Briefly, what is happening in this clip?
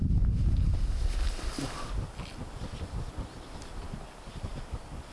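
Wind blowing across the microphone: a steady rushing hiss.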